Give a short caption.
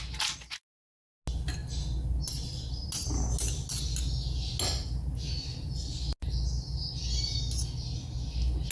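Metal fork clinking against a ceramic bowl while mixing egg yolks.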